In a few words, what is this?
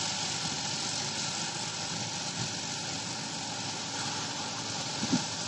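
wheat thresher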